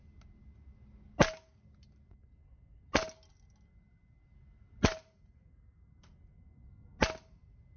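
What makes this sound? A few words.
airsoft rifle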